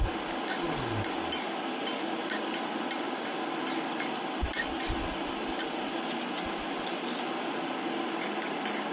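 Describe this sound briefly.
Banana fritters deep-frying in a steel wok of hot oil: a steady sizzle with frequent small crackles, while a slotted spatula stirs them and knocks and scrapes against the wok now and then.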